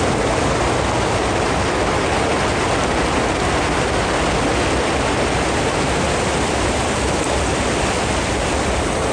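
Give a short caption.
Fast, shallow mountain river rushing over a bed of rounded stones: a steady, even rush of water with no wind.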